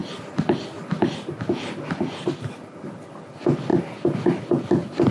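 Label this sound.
chisel strop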